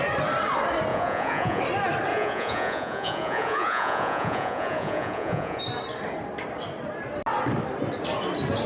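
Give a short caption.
Live game sound of a basketball game in a gymnasium: a basketball bouncing on the hardwood floor in repeated knocks, amid crowd voices and shouts that echo in the hall.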